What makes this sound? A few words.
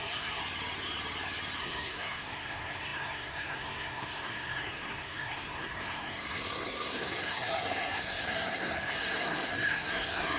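feed grinder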